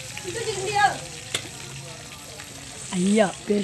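Crab pieces frying in oil in a metal kadai over an open wood fire, a steady sizzle throughout. A single sharp click comes about halfway through, and voices call out briefly early on and again near the end.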